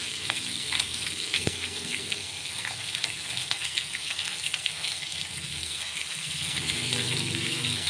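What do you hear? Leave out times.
Marinated fish steaks shallow-frying in hot oil in a pan, a steady sizzle, with occasional clicks and scrapes from a metal slotted turner against the pan.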